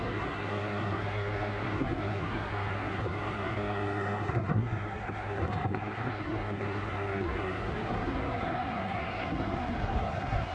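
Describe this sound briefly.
An engine running steadily at a constant speed.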